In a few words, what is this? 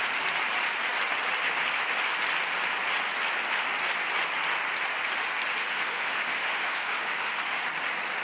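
applause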